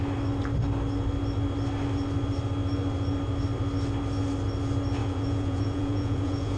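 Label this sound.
napkin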